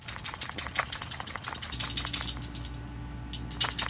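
A small 1950s cereal-premium toy submarine shaken hard by hand to throw out water, making a fast, irregular run of light clicks and rattles that thins out after about two seconds.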